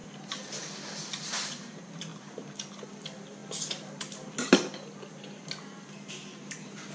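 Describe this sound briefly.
Close-up eating sounds of a person chewing cooked Dungeness crab meat.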